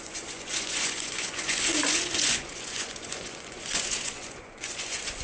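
Clear plastic wrapping crinkling and rustling in uneven bursts as it is handled and pulled off a new appliance, with a sharp click about four seconds in.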